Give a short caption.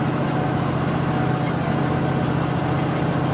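Steady low drone of a moving road vehicle's engine and road noise, unchanging throughout.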